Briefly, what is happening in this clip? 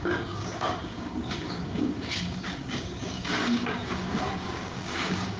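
Kittens scuffling among plastic toys and a plastic-wrapped package: irregular crinkles, rustles and light plastic knocks.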